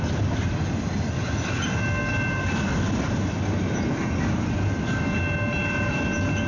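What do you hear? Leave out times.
Canadian National double-stack intermodal freight train rolling through a level crossing.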